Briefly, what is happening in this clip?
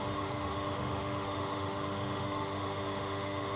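Steady electrical hum and whine, several fixed tones over a faint hiss, unchanging throughout.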